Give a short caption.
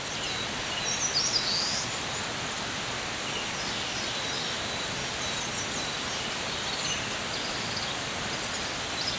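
Steady rushing of a mountain stream.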